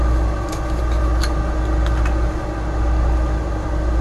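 Steady low background hum with a few faint, light clicks in the first half, from small plastic diamond-painting drill containers being handled and set down.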